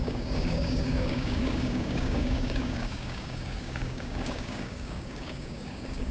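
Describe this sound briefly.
Santa Cruz Chameleon hardtail mountain bike riding a dirt singletrack.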